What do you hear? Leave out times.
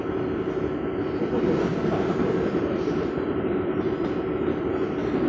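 Steady rumbling noise with a constant low hum running through it, loud and unbroken, like a train heard from inside a carriage.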